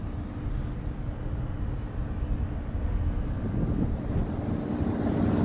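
2006 Heil heat pump outdoor unit running in heat mode, a steady hum of compressor and condenser fan with a held low tone, its coil frosted over and fan grille iced up. It grows louder near the end.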